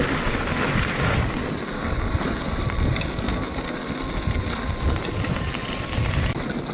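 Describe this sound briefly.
Riding noise of a plus-tyre Scott E-Genius e-mountain bike: tyres rolling and crunching over a gravel path, with wind rush on the microphone.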